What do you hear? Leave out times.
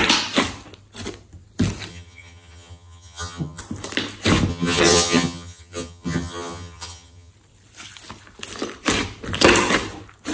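Glossy slime being squished, stretched and folded by hands in a glass dish: an irregular run of sticky clicks and crackles, with a few brief pauses.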